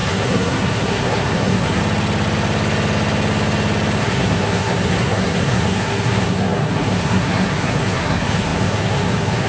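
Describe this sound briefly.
Single-cylinder Briggs & Stratton engine of a rear-engine lawn tractor running steadily at mid-range throttle.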